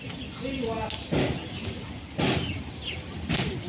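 Four sharp cracks about a second apart as a twig is broken off a tree, with birds chirping faintly.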